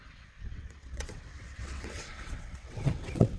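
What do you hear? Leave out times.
A saddled paint horse being led on dirt: scattered hoof steps and footsteps with irregular knocks, under a steady low rumble that surges loudly a few times.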